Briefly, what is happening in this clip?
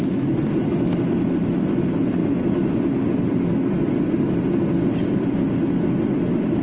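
Steady cabin noise of a Boeing 737-800 in flight, heard inside the cabin over the wing: a deep, even rumble of its CFM56-7B turbofans and the airflow.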